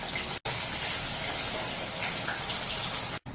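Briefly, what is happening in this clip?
Potato pieces frying in hot ghee in an aluminium kadhai: a steady sizzle, broken by two brief dropouts.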